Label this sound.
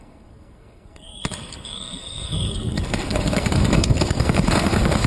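paintball marker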